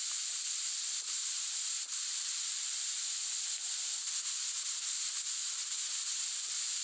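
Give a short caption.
Hurricane-force wind and driving rain, heard as a loud, steady hissing rush.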